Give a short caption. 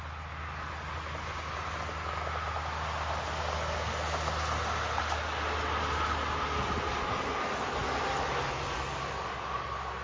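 Highway traffic going by: the low, steady diesel drone of semi-trucks hauling tank trailers, mixed with tyre noise from passing cars, its pitch sliding slowly as vehicles pass.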